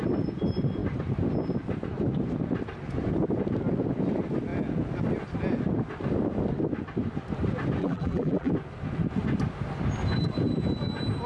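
Heavy transport vehicle moving a W7 series Shinkansen car slowly across the quay, giving a low, uneven rumble.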